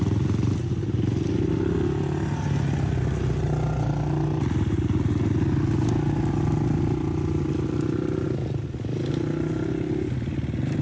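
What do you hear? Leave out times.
Dirt bike engines running close by, revving up and falling back over and over as the bikes ride slowly around.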